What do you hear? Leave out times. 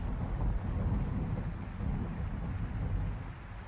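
Thunderstorm: steady heavy rain with a long roll of deep thunder.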